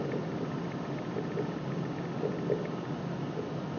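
Dry-erase marker writing on a whiteboard: a scatter of faint, short stroke sounds over steady room hum.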